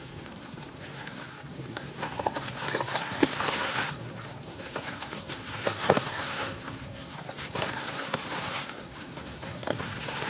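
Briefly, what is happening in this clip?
Hands squeezing and crumbling a gritty clump in a tub of water: irregular wet squelches, splashes and trickling water as the lump breaks up and dissolves into muddy slurry.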